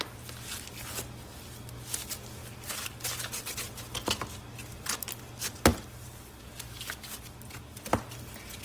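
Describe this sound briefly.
Soft clay-mixed glue slime being stretched, folded and pushed into a plastic cup by hand: a run of small sticky clicks and pops.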